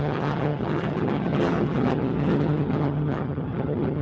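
Loud jet noise from an F-35B's single Pratt & Whitney F135 engine at high power as the jet passes and pulls away into a turn, with a crackle through the middle of the pass.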